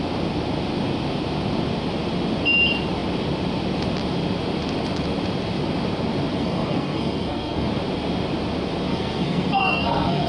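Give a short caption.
Steady engine and road noise inside a 2018 Gillig Low Floor transit bus under way.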